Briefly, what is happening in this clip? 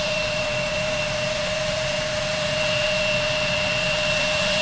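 Bombardier CRJ regional jet's two rear-mounted turbofan engines running at low taxi power as the aircraft rolls and turns on the runway: a steady whine with two held tones, one high and one mid-pitched, over a rushing hiss.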